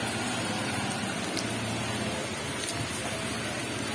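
Pink gin poured from a bottle into a glass carafe, over a steady low hum and hiss. About four seconds in there is one sharp knock, as glass or a cup is handled on the floor.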